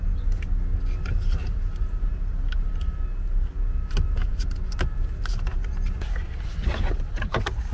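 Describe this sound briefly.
Hands working a cable through a plastic dashboard trim panel.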